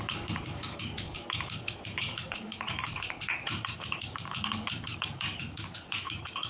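Stone pestle pounding garlic cloves in a stone mortar: quick, light knocks, several a second, as the cloves are crushed.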